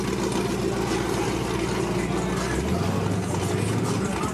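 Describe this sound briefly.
Car engines idling and rolling by, with voices in the background, across several short cuts.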